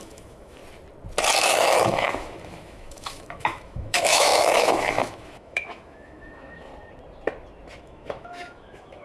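A metal spoon stirring raspberries and sugar in a metal bowl, in two bursts of rough scraping about a second long each. Near the end, a few light clinks of a spoon against a glass jar.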